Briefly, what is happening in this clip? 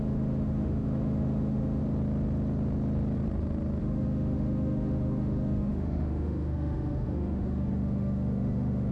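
Triumph Scrambler 1200 XC's 1200 cc parallel-twin engine running at steady cruising revs.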